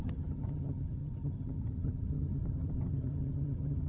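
Car cabin road noise while driving on a rain-wet road: a steady low rumble of engine and tyres, with a few faint ticks.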